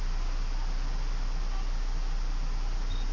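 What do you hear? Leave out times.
City bus engine idling at a standstill, heard from inside the cabin: a steady low rumble.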